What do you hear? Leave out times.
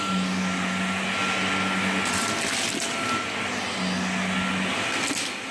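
Cordless stick vacuum cleaner running on a shaggy rug.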